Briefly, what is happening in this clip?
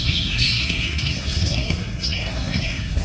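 Outdoor ambience of birds chirping in a fast, steady series, over a low constant rumble.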